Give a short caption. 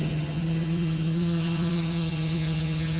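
Small drone's electric motors and propellers whining steadily, heard from the onboard camera, with wind rumbling on the microphone for the first two-thirds.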